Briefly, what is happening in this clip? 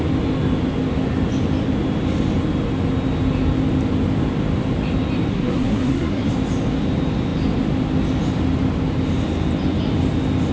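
Steady machine hum with several held tones, unchanging throughout. Faint, irregular light ticks are scattered over it, fitting pigeons pecking seed off concrete.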